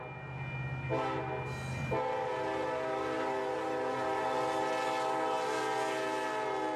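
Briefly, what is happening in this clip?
Passing train's locomotive horn sounding a multi-note chord in three blasts: a long one, a short one.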